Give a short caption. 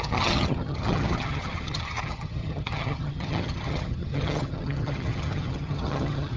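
Wind buffeting the camera microphone over the rumble of mountain bike tyres rolling fast over loose slate and gravel, with frequent knocks and rattles from the bike on the rough ground.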